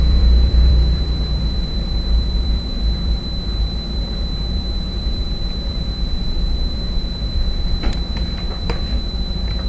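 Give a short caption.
Background room noise.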